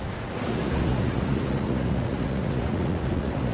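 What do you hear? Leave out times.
Artificial indoor waterfall splashing steadily, thin streams of water falling from a stone wall onto the rocks below.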